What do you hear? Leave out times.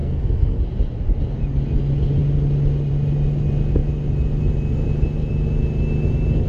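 Peterbilt semi truck's diesel engine pulling steadily while driving, with road and wind rumble.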